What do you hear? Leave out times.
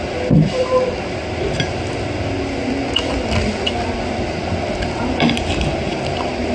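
Fork and knife clinking and scraping against a plate as food is cut and picked up.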